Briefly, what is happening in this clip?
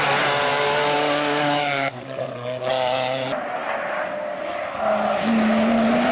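Several rally cars in turn, each revving hard through a corner, the engine pitch climbing and dropping with throttle and gear changes, with tyre squeal as they slide.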